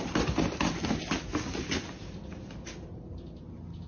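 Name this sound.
fabric rustling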